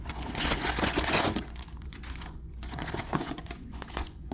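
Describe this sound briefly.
Cardboard trading-card box being opened and its plastic-wrapped card packs pulled out and set down.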